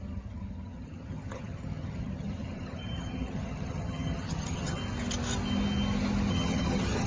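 A road vehicle's engine running, growing steadily louder, with a low steady hum. A few sharp clicks come in the second half.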